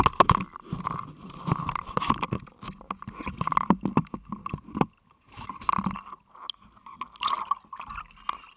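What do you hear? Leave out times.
Water gurgling and sloshing around an underwater camera just below the surface, with a steady hum underneath and uneven splashing bursts.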